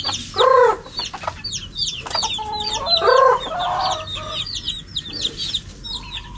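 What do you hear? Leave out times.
Chickens.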